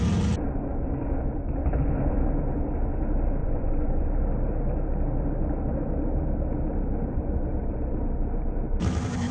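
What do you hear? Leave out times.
A 1966 Pontiac GTO's 389 V8 at a drag strip, revving and launching hard, its pitch rising as it pulls away, in several cut-together runs.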